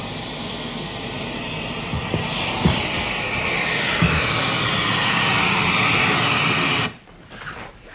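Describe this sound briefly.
Jet aircraft flying over: a rushing roar that swells steadily, with a falling, sweeping tone in its upper part.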